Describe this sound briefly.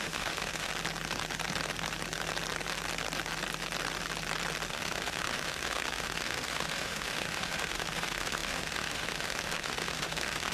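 Heavy rain falling steadily.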